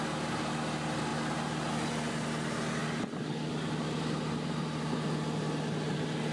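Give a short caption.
Cessna 172's piston engine and propeller droning steadily in flight, heard inside the cabin.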